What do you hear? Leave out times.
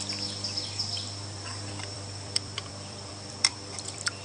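Engine piston on its connecting rod swished in a bucket of rinse water.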